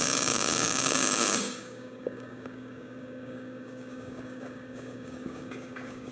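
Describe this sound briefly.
MIG welding arc running on steel as the replacement cutting teeth are welded onto a tractor auger.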